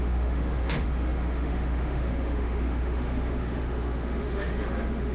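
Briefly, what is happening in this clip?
Generac industrial generator set running with a loud, steady low drone, heard inside the demo truck's control room.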